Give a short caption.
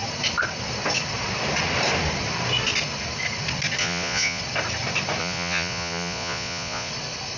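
Hand tools working on metal under a lifted van.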